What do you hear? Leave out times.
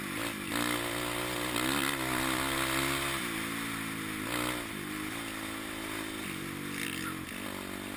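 Sport quad's single-cylinder engine revving up and down again and again as it is ridden hard over a dirt track, over a rush of wind on the helmet microphone. A couple of sharp knocks break in along the way.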